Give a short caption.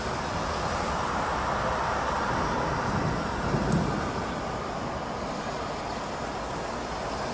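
Heavy rain in a city street with traffic passing on the wet road.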